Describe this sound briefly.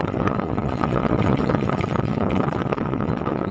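Steady road and wind noise from riding in a moving vehicle across a bridge, with traffic passing alongside.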